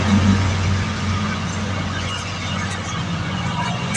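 Machinery running with a steady low hum, and a few sharp clicks near the end.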